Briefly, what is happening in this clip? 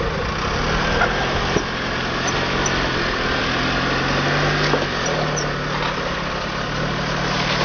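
Holden Colorado 4WD's engine revving up and down under load as it crawls up a steep, rutted dirt and rock climb, the revs rising and falling again and again.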